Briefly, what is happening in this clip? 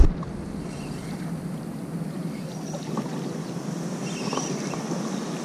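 Water lapping and splashing against a sit-on-top fishing kayak, with light wind noise on the microphone.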